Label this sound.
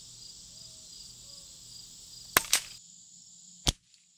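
rifle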